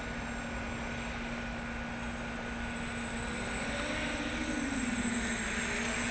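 Electric motors and propellers of a homemade 550-size multirotor drone in flight: a steady hum whose pitch rises and then dips about three and a half to four and a half seconds in as the throttle changes.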